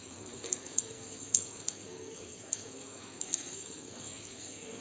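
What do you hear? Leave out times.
A knife cutting a sheet of set khandvi batter, with about half a dozen faint, irregular clicks of the blade against the plate beneath, over a low room hiss.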